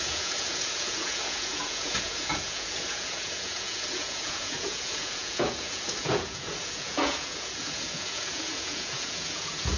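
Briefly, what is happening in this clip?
Cherry tomatoes sizzling in hot olive oil in a frying pan with aubergines and spring onions.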